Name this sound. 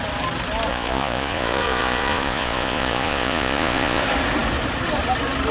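vehicle engine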